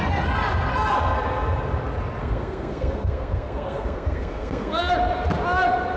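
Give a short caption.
Taekwondo sparring: the fighters' short sharp shouts (kihap) with their attacks.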